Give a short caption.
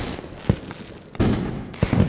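Aerial fireworks display: a dense run of bangs and crackling bursts.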